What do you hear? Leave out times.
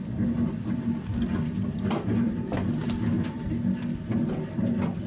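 The boat's engine runs steadily as a low hum underneath. Scattered knocks and thuds come from whole fish being shifted and packed into a plastic ice box.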